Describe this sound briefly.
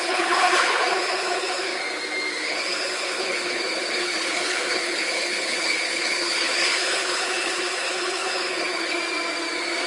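Small quadcopter drone flying, its motors and propellers giving a steady high whine that wavers a little in pitch with the throttle.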